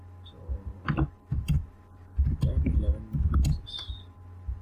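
Laptop keyboard typing: a few single keystrokes, then a quick run of keys in the second half, over a steady low hum.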